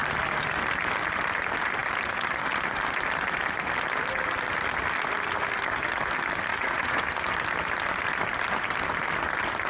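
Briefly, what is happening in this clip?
A large theatre audience applauding: dense, sustained clapping from many hands that holds steady throughout.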